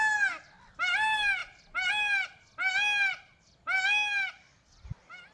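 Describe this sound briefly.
Male Indian peafowl (peacock) calling.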